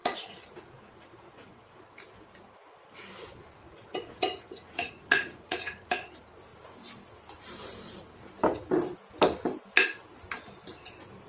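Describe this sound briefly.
Metal fork and spoon clinking and scraping on a ceramic plate, gathering up the last of a plate of fried instant noodles and egg. The clinks come irregularly, in short clusters of several strikes.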